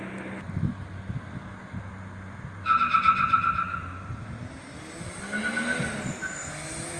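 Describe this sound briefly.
Car engine running steadily.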